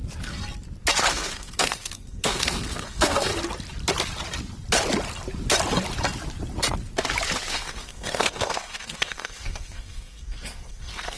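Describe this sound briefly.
A fresh hole in river ice being chopped and cleared: irregular sharp knocks and scrapes of an ice chisel and a shovel against ice, with the slosh of wet ice chips and water being scooped out.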